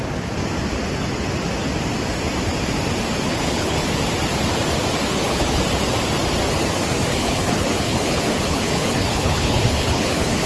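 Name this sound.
weir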